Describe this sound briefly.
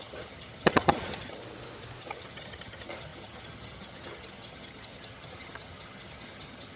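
Le Castel Swiss mantel clock ticking faintly.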